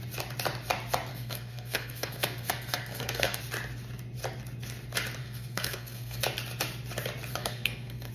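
A deck of tarot-size cards being shuffled by hand, cards passed from one hand to the other in a quick, irregular run of soft slaps and flicks, several a second, over a low steady hum.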